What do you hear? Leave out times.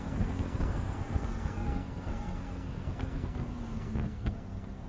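BMW E46 SpecE46 race car's straight-six engine running hard, heard from inside the cockpit, with wind and road noise.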